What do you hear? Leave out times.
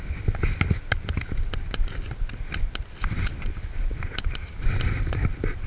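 Mountain bike ridden over rough, rocky ground: a steady low rumble of wind and trail vibration, with frequent sharp rattles and knocks as the bike jolts over rocks.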